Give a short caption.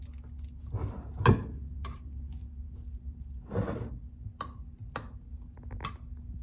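A spoon scooping guacamole from a bowl and spreading it over a bean layer in a glass baking dish: soft wet squishing, with scattered sharp taps and clicks of the spoon against the glass dish and the bowl.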